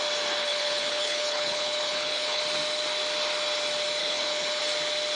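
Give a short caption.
Shop-vac running steadily with a constant whine, sucking sand from between dahlia tubers in a storage box.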